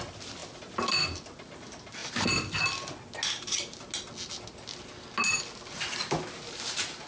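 Metal utensil clinking against a cooking pot and butter dish as butter is scooped into the pot: about six sharp, irregularly spaced clinks, each with a brief metallic ring.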